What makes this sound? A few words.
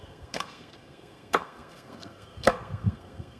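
axe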